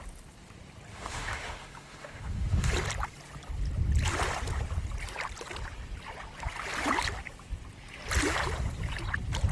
berlin wall route, wannsee, 30/08/09
Germany